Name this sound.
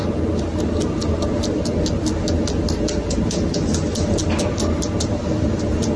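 paintbrush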